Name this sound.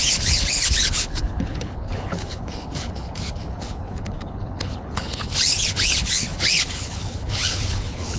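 rubbing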